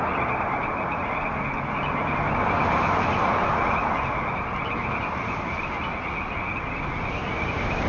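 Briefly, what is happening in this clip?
A steady, high-pitched, fast-pulsing chorus of night-calling animals runs throughout, over a wash of distant highway traffic that swells and fades several times.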